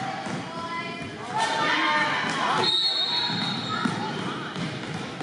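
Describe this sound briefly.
A basketball bouncing on a hardwood gym floor amid voices in a large echoing gym.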